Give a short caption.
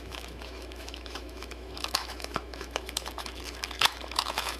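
Clear plastic wrapper crinkling and tearing as it is pulled off a plastic toy blind-bag pack.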